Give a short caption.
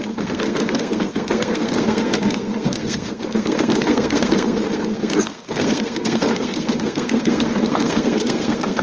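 Steel hardtail mountain bike rattling over a rocky trail on a descent.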